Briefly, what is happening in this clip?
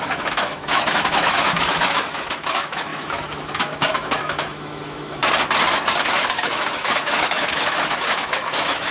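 Automatic aluminium can baler running: a steady machine hum under a dense clatter of used beverage cans, with louder spells of rattling and crunching as the cans are pressed.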